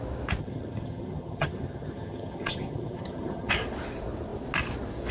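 Sharp knocks or taps at an even pace of about one a second, five in all.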